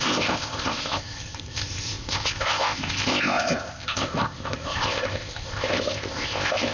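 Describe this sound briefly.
Water splashing and sloshing as a plastic-bottle fish trap is lifted from shallow pond water and emptied, water pouring and splashing out of the bottle in uneven bursts.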